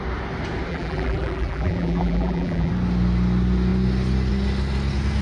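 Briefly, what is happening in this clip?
Diesel engines of a Bayerische Regiobahn Alstom LINT diesel multiple unit running at the platform.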